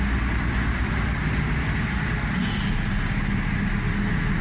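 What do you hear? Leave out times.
Truck engines running with a steady low rumble under the even hiss of a truck-mounted sprayer throwing mist over a wet street.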